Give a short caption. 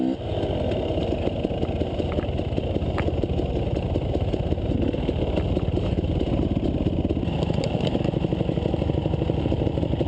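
KTM enduro dirt bike's engine running under load on a rough forest trail, its revs rising and falling with the throttle.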